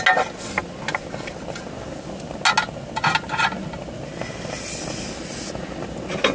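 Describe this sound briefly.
Metal mess tin clinking and knocking as it is handled and set down on a small camp stove, in a few separate clusters of sharp taps.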